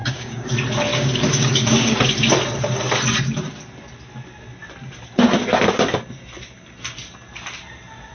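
Kitchen faucet running into a steel sink for about three seconds as a knife is rinsed under it, then shut off. About five seconds in, a single brief loud clatter.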